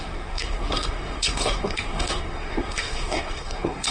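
Close-miked mouth sounds of chewing crispy fried pork crackling (chicharon bagnet): irregular small crunches and wet clicks throughout.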